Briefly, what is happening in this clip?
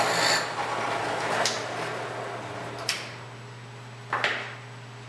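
Drill press running with a hole saw cutting through stacked plywood.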